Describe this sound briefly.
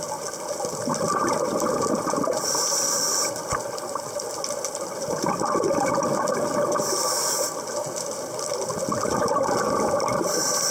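Scuba diver breathing through a regulator underwater in a slow, regular cycle.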